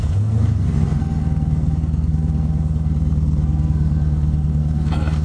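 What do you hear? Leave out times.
Dodge Charger engine starting on the push button: a brief crank.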